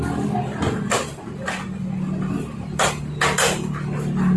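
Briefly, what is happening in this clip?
Scattered sharp clicks and knocks of plastic parts being handled and pressed into place on a CFMoto 400NK motorcycle's headlight cowl, about five of them loud, over a low steady hum.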